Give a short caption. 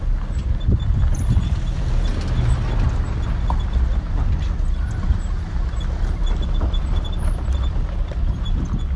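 Vehicle driving on a dirt road: a steady low rumble of tyres and engine, with small rattles and knocks from the rough surface.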